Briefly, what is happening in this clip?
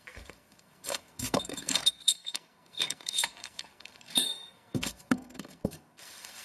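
Plastic packaging crinkling and rustling in bursts as it is pulled about.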